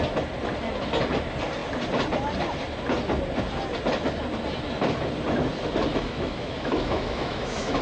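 Running noise heard from inside an old-type JNR passenger coach (Suhayuni 62 10) on the move behind two DE10 diesel locomotives: a steady rumble with frequent irregular clicks and knocks from the wheels over the rail joints.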